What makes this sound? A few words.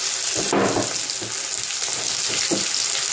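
frying food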